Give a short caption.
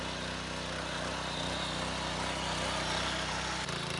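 Small petrol engine of a power weeder (mini tiller) running steadily.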